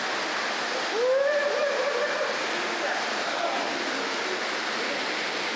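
Waterfall rushing steadily as it pours into a rock plunge pool. A person's voice calls out briefly about a second in.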